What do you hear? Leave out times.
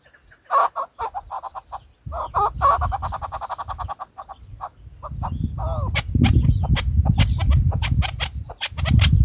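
Chukar partridge calling: series of rapid clucking 'chuk' notes, bunched in fast runs.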